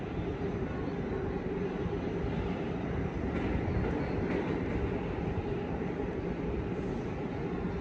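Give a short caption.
Interior of a 2023 Kawasaki R211A subway car running at speed through a tunnel: a steady rumble of wheels on rail, with a constant tone held through it.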